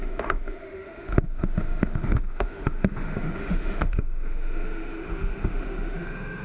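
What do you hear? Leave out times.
Knocks and rubbing of the camera being handled and settled into the model jet's cockpit, with rumble on the microphone.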